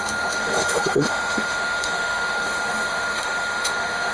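Light clicks and taps of small parts being handled as an output shaft is fitted back into an RC car differential, with one louder knock about a second in. A faint steady high whine runs underneath.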